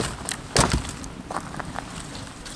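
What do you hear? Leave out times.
Dry firewood sticks snapped by hand.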